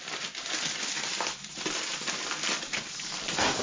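Plastic packaging crinkling and rustling as it is handled, with one sharp, louder crackle near the end.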